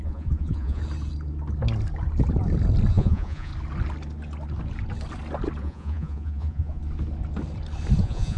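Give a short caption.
Boat's outboard engine idling steadily.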